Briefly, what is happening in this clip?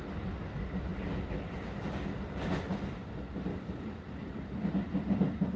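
Keikyu 1000-series electric train heard from inside the passenger car at speed: a steady running rumble with wheels clacking over the rail, louder while the side window is dark as in a tunnel.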